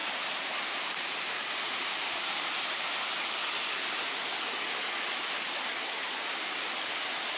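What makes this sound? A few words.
stream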